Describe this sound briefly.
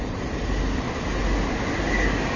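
A passenger train running past on the track.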